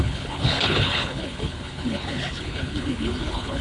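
Low, steady engine and road noise inside the cabin of a moving Toyota car, with faint voices in the background and a couple of soft knocks about a second in.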